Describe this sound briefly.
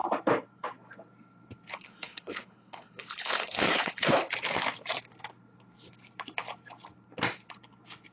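A box of Upper Deck hockey card packs being opened by hand: cardboard tearing and flexing, and foil-wrapped packs crinkling and clicking as they are pulled out and stacked. Irregular bursts come and go, with a few longer rustling stretches.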